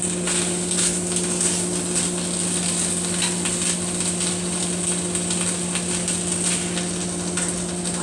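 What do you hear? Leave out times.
Shrimp, broccoli and cauliflower sizzling in a hot wok as they are tossed with a silicone spatula, with scattered light taps and scrapes of the spatula on the pan.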